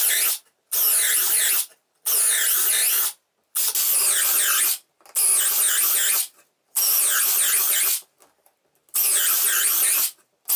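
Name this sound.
cordless drill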